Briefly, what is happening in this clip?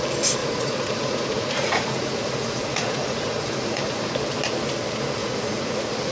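Wooden spatula stirring and scraping browned ground meat in a metal pot.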